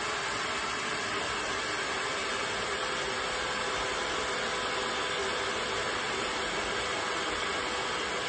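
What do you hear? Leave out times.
Small electric motor running steadily, spinning a 12 gauge shotgun shell held in its chuck.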